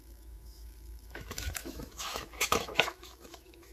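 Pages of a thin paperback picture book being handled and turned: a string of soft paper rustles and small clicks beginning about one and a half seconds in.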